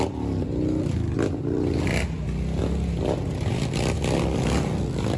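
Motorcycle engines revving over and over as several motorcycles ride slowly past, the pitch climbing and dropping with each blip of the throttle over a deep rumble.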